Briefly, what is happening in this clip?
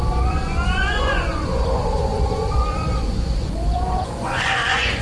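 A domestic cat meowing several times, drawn-out calls that rise and fall in pitch, over a steady low rumble.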